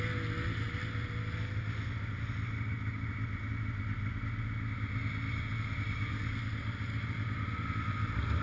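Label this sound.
snowmobile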